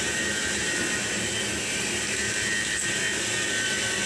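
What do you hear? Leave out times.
Steady background hiss.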